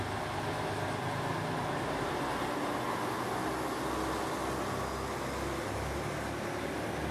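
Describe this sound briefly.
JR Shikoku 2000-series diesel-hydraulic train pulling out.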